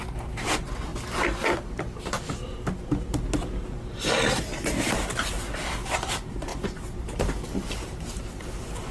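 Scattered light clicks and small scrapes of handling at a table, with a short rustle about four seconds in.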